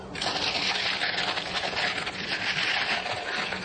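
Acetone-dampened paper coffee filter scrubbed around the inside of a stainless steel bowl: a steady rustling, rubbing noise that starts about a third of a second in.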